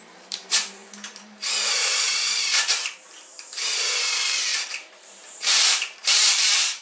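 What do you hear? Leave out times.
Cordless drill boring holes through a thin steel plate.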